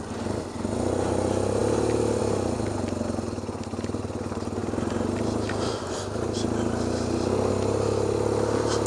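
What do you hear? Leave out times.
Dual-sport motorcycle engine running as it is ridden up a gravel track, heard from on the bike, its note shifting a few times as it changes speed, with rough road and wind noise underneath.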